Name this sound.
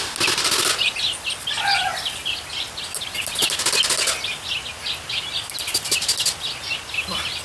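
hammer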